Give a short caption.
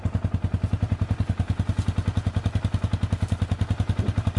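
Polaris Ranger side-by-side's engine idling steadily, with a rapid, even pulse.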